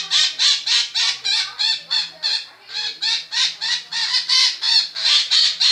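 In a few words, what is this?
parakeet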